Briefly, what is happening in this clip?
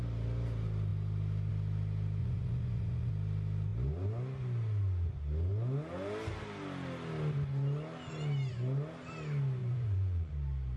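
2016 Subaru WRX's 2.0-litre turbocharged flat-four through a freshly installed Invidia N1 catback exhaust.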